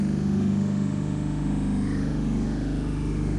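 Steady low mechanical hum made of several steady tones.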